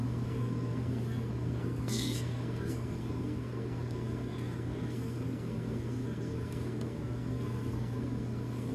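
A steady low hum, with a brief soft noise about one and a half seconds in.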